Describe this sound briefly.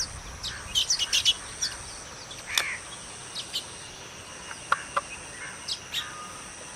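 Baya weavers chirping at their nesting colony: scattered high chirps.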